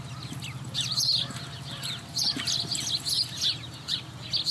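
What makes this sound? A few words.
bird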